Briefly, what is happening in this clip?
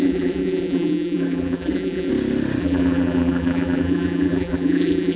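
KTM 500 EXC's single-cylinder four-stroke engine pulling the dirt bike along a trail, its revs rising and falling as the throttle is rolled on and off.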